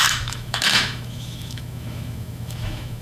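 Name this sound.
tape runner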